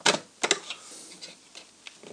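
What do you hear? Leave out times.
About six sharp clicks and taps, spaced irregularly, as a circuit board is pushed and seated back into the plastic housing of a BMW E30 instrument cluster.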